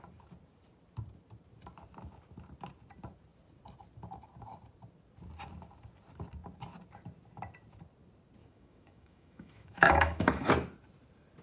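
Small metal clicks and scrapes of pliers twisting bonsai anchoring wire tight against a ceramic pot, with light taps of tool on pot. A louder burst of clattering comes about ten seconds in.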